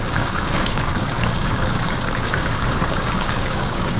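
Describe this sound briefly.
Chicken pieces simmering in a thin, watery tomato-and-yogurt gravy in a wok-shaped pan on medium-to-high heat: a steady bubbling hiss with small scattered pops, stirred with a wooden spatula. The gravy is still full of the water let out by the yogurt, tomatoes and chicken, not yet cooked down.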